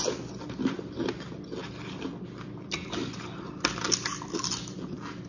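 Close-up eating sounds: chewing and crunching bites of a toasted-bread fried chicken sandwich, in short irregular crunches that come thicker in the second half.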